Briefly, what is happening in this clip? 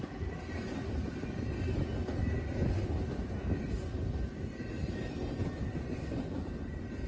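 Double-stack intermodal container train's well cars rolling past close by: a steady rumble of steel wheels on the rails, with clicking and faint high wheel squeals coming and going.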